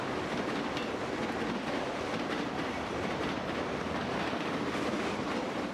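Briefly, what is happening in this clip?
Freight train of autorack cars rolling past: a steady, loud noise of steel wheels running on the rails, with faint repeated clicking.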